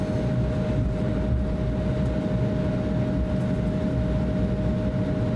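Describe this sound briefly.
Cabin noise inside an Embraer E170 airliner taxiing, its GE CF34-8E turbofans running at taxi power: one steady tone over a continuous low rumble.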